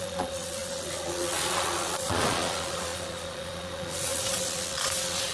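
Steady background hum with a faint hiss, one sharp knock about two seconds in, and a few light clicks near the end as a socket is fitted onto a cordless ratchet.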